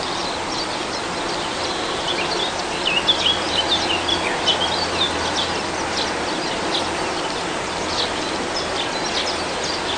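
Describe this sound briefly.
Honeybees and bumblebees buzzing as they forage in a flowering phacelia field.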